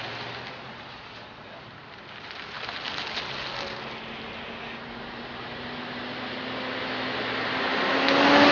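A car's engine and tyres close by, the engine note rising slowly and growing louder over several seconds. Near the end come a few sharp knocks as the camera is moved.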